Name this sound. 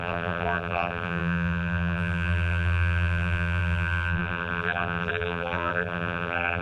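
skid steer loader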